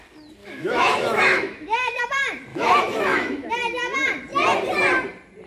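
A group of schoolchildren shouting slogans together in unison, in short loud rhythmic calls about one a second, fading out near the end.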